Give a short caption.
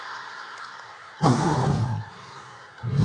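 Audience laughter dying away.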